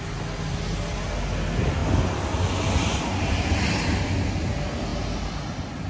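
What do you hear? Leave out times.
A motor vehicle passing on the street.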